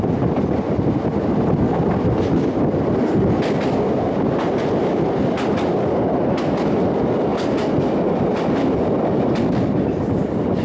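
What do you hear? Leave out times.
Diesel passenger train running, heard from on board: a steady rumble of wheels and running gear on the rails.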